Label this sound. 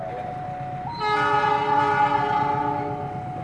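train horn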